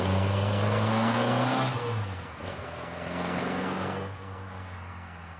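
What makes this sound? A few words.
car engine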